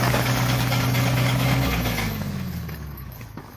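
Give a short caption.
Tractor engine revving up to drive a PTO-powered rope shaker on a walnut tree.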